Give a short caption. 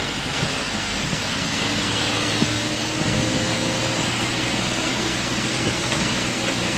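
Motor vehicle engine running while driving, heard from on board.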